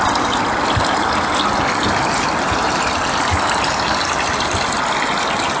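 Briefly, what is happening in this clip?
Water running steadily into a koi pond.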